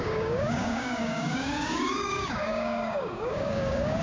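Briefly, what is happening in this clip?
Freestyle FPV quadcopter's brushless motors whining, flying on Betaflight 4.0.6 default settings.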